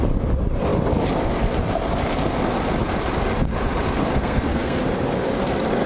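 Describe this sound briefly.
Longboard wheels rolling over coarse asphalt in a steady rumbling rush, mixed with wind buffeting the microphone at riding speed.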